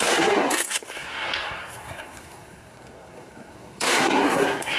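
Two shots from a .338 Lapua Magnum Blaser straight-pull rifle, about four seconds apart. Each is a sharp crack followed by a long rolling echo, and a few quick clicks come just after the first shot.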